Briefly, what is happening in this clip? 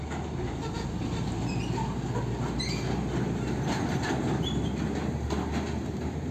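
Heavy tanker trucks driving past on a road: a steady rumble of diesel engines and tyres.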